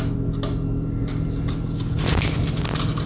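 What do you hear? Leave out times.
Scattered small clicks and taps from handling a 3-way light switch and its copper wires while a wire is hooked onto a screw terminal.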